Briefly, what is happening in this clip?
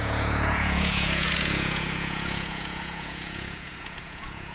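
Two road vehicles passing close by, each swelling up and fading away.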